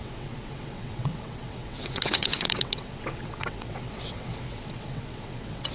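A brief, rapid rattle of sharp plastic taps and clicks about one and a half seconds in, from a scoop knocking against a tub of pre-workout powder as it is measured out, with a few faint ticks of handling around it.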